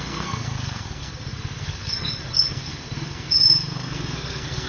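Steady low rumble of a busy market street, with a few short high pings about halfway through.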